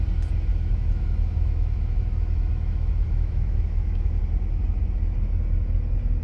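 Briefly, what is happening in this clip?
A 2020 Nissan NV200 cargo van's four-cylinder engine idling: a steady low rumble with a faint hum.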